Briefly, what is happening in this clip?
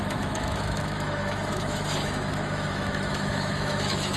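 Branson 2515H compact tractor's three-cylinder diesel running steadily under load, driving a rear rotary cutter (bush hog) through dry brush, with sharp cracks of brush and small wood being cut now and then. It gets louder as the tractor comes closer.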